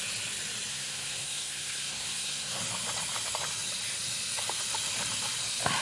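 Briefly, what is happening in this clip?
Water running steadily from a bathroom sink tap into a basin, an even hiss, with faint low voices.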